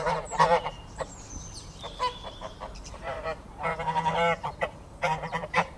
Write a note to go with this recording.
A gaggle of domestic geese in a backgarden ... how many days before they are gone ..? LS 11 integral mics ...